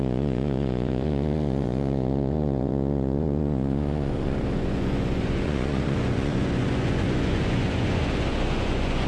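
Boeing Stearman biplane's radial engine and propeller running at a steady drone with many even overtones, heard from a camera mounted on the wing. From about halfway a rushing wind noise grows over it and the engine tone blurs.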